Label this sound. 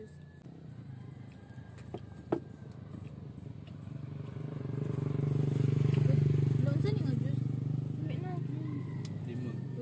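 motorcycle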